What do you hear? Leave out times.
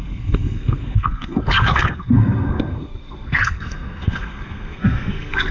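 Irregular sloshing, splashing and bubbling of seawater against an underwater action camera, moving between the surface and underwater.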